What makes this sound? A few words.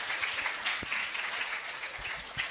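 audience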